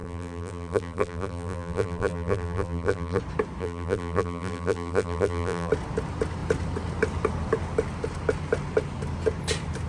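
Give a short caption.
Pestle pounding papaya salad in a mortar.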